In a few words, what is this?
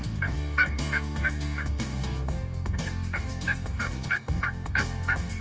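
turkey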